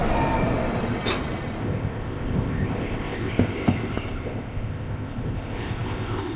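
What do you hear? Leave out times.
Alex regional passenger train running, heard from on board.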